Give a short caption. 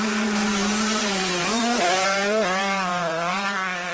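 Honda CR125 two-stroke motocross bike engine revving hard and easing off, its pitch rising and falling with the throttle.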